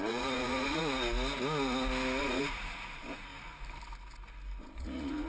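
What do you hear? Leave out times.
Dirt bike engine revving up and falling back again and again, with short gaps where the throttle is shut, over constant wind rumble on the microphone.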